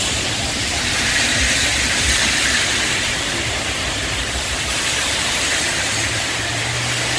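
Steady street traffic noise from cars on a wet road, with a low steady hum joining about five and a half seconds in.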